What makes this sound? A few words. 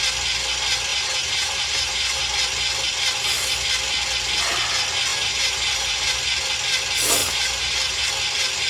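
kitchen appliance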